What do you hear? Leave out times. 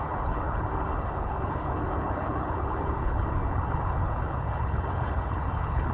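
Class 37 diesel locomotive's two-tone horn.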